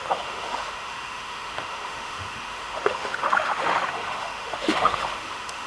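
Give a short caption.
Kayak paddling: paddle blades dipping and splashing in the water in uneven strokes.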